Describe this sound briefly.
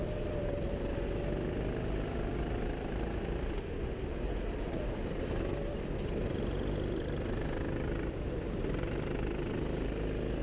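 Go-kart engine running close to the microphone as the kart laps a track, its pitch rising and falling with the throttle through the corners.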